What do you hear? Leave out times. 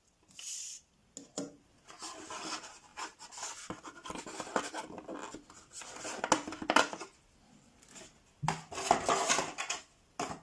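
Hands pulling a Bluetooth earpiece and its USB charger out of a molded packaging insert: on-and-off scraping and rubbing with small clicks.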